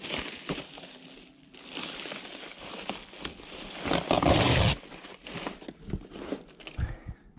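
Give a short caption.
Bubble wrap and plastic packaging crinkling and crackling in irregular bursts as hands pull it off a new mountain bike.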